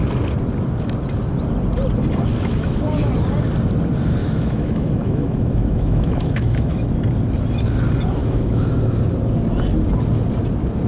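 Steady low rumble of wind on the microphone, with a few faint clicks.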